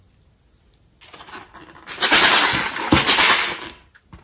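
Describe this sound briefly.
Slime-filled balloons and a piping bag being cut open with scissors and squeezed, the slime squelching out in several separate bursts with airy hissing stretches.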